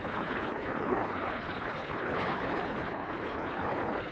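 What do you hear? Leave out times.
Wind rushing over a skier's body-worn camera microphone during a downhill run, mixed with the hiss of skis on groomed snow, swelling and easing with the turns.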